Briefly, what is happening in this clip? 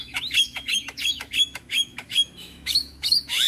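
Male Javan myna singing.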